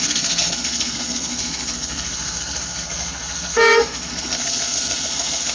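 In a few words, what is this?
truck horn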